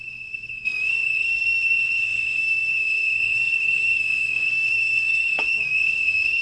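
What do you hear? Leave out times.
Stovetop kettle whistling at the boil.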